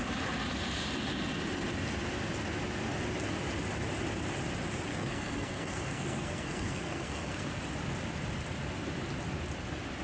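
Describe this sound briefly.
Heavy rain pouring steadily onto wet pavement and a parking lot, a continuous hiss of rain on hard surfaces.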